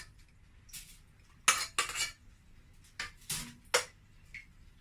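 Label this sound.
spoon and pot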